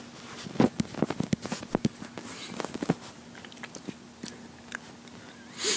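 A few scattered small clicks and taps, the sharpest about one and a half seconds in, over a faint steady hum.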